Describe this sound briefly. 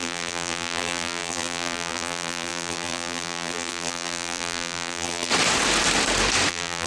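Heavy rain falling steadily, with scattered sharp drop hits.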